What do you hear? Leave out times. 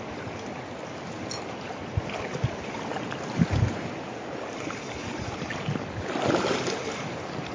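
Steady rush of shallow river water running through a riffle, with a few faint clicks.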